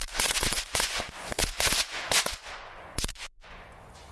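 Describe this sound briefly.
A bundle of small Korsar-1 firecrackers going off in a rapid, irregular string of sharp bangs.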